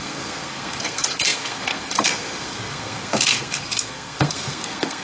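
Small plastic and metal clicks and taps of an LG Nexus 5's internal parts being handled and pressed into place during reassembly, irregular, with the sharpest click about four seconds in.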